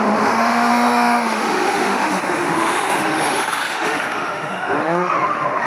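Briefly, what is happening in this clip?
Classic BMW 02-series rear-wheel-drive car drifting, its engine revving up and down over and over with tyres squealing and skidding on the asphalt.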